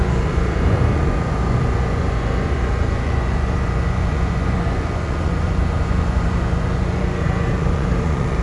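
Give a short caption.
New York City subway trains in an underground station: a steady low rumble and hum of running gear and motors, with a few held tones.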